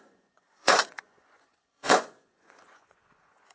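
Three sharp shotgun shots, about a second apart.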